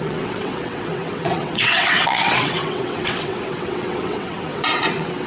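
Water splashing and pouring for about a second, around one and a half seconds in, as a drinking glass used for measuring is emptied, then a short clink about four and a half seconds in.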